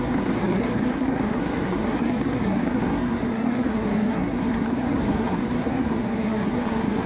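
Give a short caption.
Woodland Mills HM130MAX portable bandsaw mill running steadily on its Kohler engine while the band blade saws lengthwise through a black birch log.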